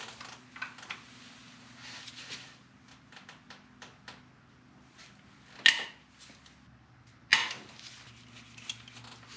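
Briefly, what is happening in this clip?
Hand tools working on the timing chain tensioner bolts: a ratchet clicking and steel clinking against the engine in short, irregular clicks.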